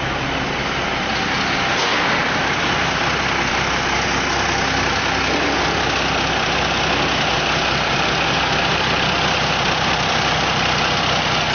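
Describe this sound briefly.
Freshly overhauled Komatsu SAA6D140 six-cylinder turbocharged diesel engine of a WA500-3 wheel loader running steadily.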